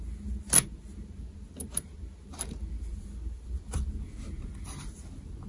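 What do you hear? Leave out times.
About eight small, sharp clicks and taps at irregular intervals over a faint low hum.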